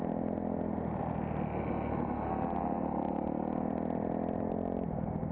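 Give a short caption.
Honda CRF250R's single-cylinder four-stroke engine pulling under way. The revs climb and fall back again several times as it shifts and rolls on and off the throttle.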